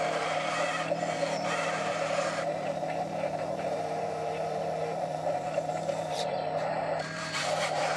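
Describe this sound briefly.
Electric motors of a Huina radio-controlled wheel loader whining as it drives into a soil pile and raises its loaded bucket. The whine steps up and down in pitch as the drive and arm motors start and stop, over a steady low hum.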